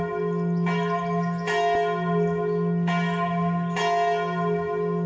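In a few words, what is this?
church bell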